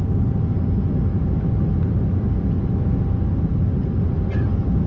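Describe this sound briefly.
Steady, loud low rumble of an Embraer 190's GE CF34-10E turbofan engines and airflow, heard inside the cabin during the climb after takeoff.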